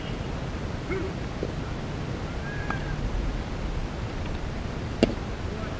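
A baseball smacking into a catcher's mitt as the batter swings through a pitch, a single sharp pop at the start, followed about five seconds later by a second, fainter sharp knock. A few faint short chirping calls come in between.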